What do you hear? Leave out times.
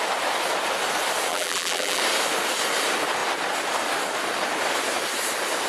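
Jet airliner engines running on a runway.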